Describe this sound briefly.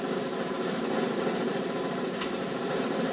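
Snare drum roll, a continuous rattle slowly building in loudness.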